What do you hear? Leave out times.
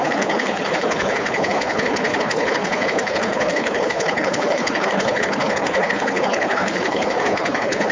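1-inch-scale live steam 0-4-0 switcher locomotive running along the track, heard from just behind it: a fast, even rattling beat with a steady high tone over it.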